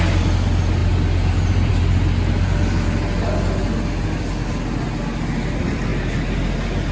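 Steady low outdoor rumble with a faint hiss over it, easing slightly in the second half.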